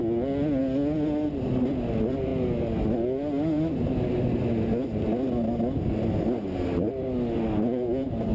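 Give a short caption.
Motocross bike engine at full race pace, its note repeatedly climbing and dropping as the rider accelerates, shifts gear and backs off for corners and jumps.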